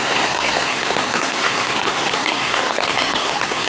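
Rain falling steadily, with scattered sharp ticks of drops striking close by at irregular intervals.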